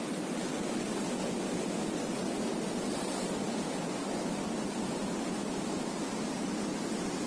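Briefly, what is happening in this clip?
Steady rush of ocean surf, small waves breaking and whitewater washing toward the shore.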